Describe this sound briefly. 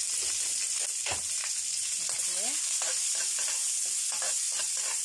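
Sliced shallots, garlic and chillies sizzling in hot oil in a wok, with a spatula repeatedly scraping and tapping against the pan as they are stirred.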